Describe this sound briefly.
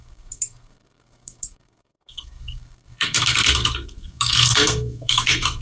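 Computer keyboard typing in quick runs of keystrokes.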